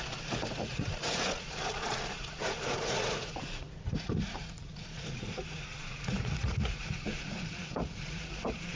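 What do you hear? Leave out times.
Handling noise of fishing gear on a small boat: scattered light clicks and knocks from gloved hands working a baitcasting reel, over a steady low rumble.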